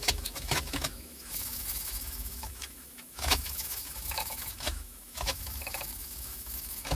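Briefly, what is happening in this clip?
Irregular handling clicks and scrapes on the work at the lathe.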